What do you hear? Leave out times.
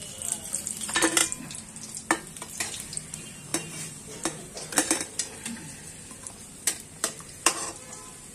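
Hot oil sizzling in a metal kadhai as a metal spatula scrapes and knocks against the pan, lifting out fried stuffed green-chilli pakodas that are done. Many short sharp scrapes and clinks throughout.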